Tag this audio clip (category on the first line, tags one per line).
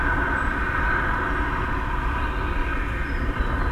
Soundscapes > Urban
cars
field-recording
passing
road
street
town
traffic
UK